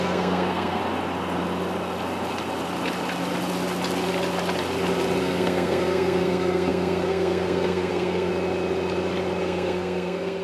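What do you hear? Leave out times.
Challenger MT765B rubber-tracked tractor's diesel engine running steadily under load while pulling an eight-furrow semi-mounted Gregoire Besson plough.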